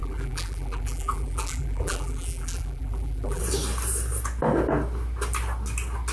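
Close-mic mukbang eating sounds: chewing with small clicks of chopsticks against bowls, and a sharp double knock about four seconds in as a rice bowl is set down on the table.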